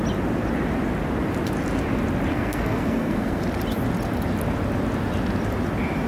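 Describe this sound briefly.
Steady low outdoor rumble with a few faint, sharp clicks and ticks scattered through it.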